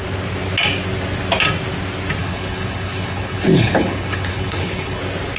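Scattered sharp metallic clicks and knocks from a four-jaw lathe chuck being adjusted by hand as the part is dialed in with a dial indicator, over a steady low hum. The sharpest click comes about half a second in, and a duller knock about three and a half seconds in.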